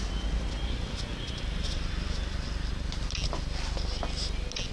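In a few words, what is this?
room tone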